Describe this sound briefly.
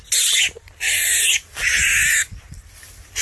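A snake hissing in short sharp bursts, five in all.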